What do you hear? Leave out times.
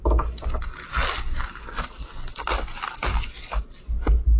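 Plastic shrink wrap being torn and crinkled off a 2019-20 Upper Deck Series One hockey hobby box, in irregular rustles and scrapes with a few sharp clicks.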